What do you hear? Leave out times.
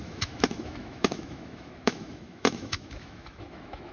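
Aerial firework shells bursting overhead in quick succession.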